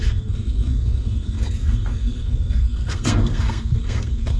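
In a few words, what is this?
puppy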